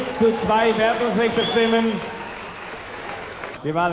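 Audience applauding in a large hall, with a man's voice over the loudspeakers during the first couple of seconds. The applause dies away toward the end.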